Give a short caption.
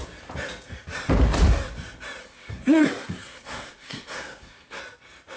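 A house door banging open and slammed shut.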